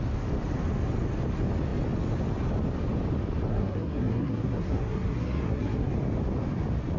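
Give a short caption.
Steady rush of wind and road noise with the low running of a Honda motor scooter under way at street speed, with traffic around.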